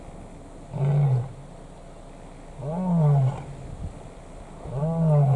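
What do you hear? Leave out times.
A lion roaring.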